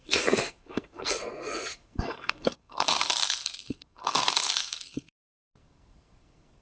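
Close-miked biting and chewing of soft Korean fish cake (eomuk), about six loud wet bites and chews in a row. They cut off suddenly about two-thirds of the way in, leaving only a few faint clicks.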